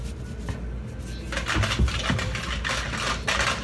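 Red sprinkles rattling in a small shaker bottle as it is shaken over a cake, a fast stream of ticks starting about one and a half seconds in.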